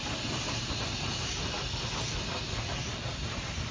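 Union Pacific Big Boy steam locomotive passing close by: a loud, steady hiss of steam over the low rumble of the engine and its wheels on the rails.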